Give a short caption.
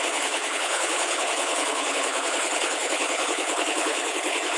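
Machinery running steadily with a fast, even mechanical rattle.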